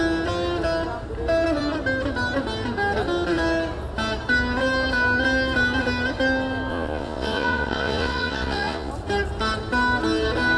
Istanbul, Istiklal. - Streetmusician playing Saz at Istiklal Caddesi